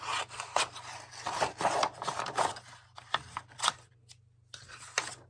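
Scissors cutting through cotton fabric and paper: a quick run of snips and rustling that stops about four seconds in, with only a few light ticks after.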